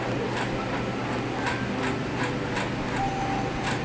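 Long fingernails tapping and clicking on tarot cards laid on a table: sharp, irregular clicks roughly every half second.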